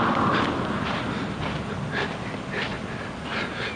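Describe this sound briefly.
Footsteps on a dirt and gravel path.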